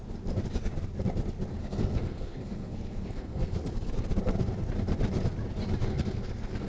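Interior noise of a Neoplan city bus on the move: the engine and tyres rumbling low and steady, with frequent irregular knocks and rattles from the body and fittings as it rides over a rough, torn-up road.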